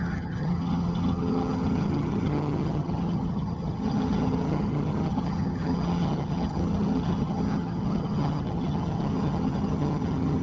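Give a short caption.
Open-wheel race car's engine heard onboard during an autocross run, its pitch climbing under acceleration and dropping off again and again as it works through the cone course.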